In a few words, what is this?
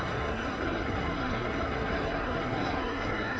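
freight train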